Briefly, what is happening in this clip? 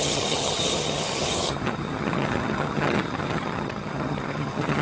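F-35C Lightning II's single Pratt & Whitney F135 turbofan running on deck.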